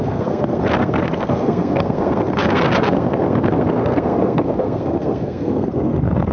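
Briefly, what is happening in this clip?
Wind rushing over the microphone of a camera carried on a moving motorcycle, with the bike's running noise beneath it. The rush swells louder in gusts several times.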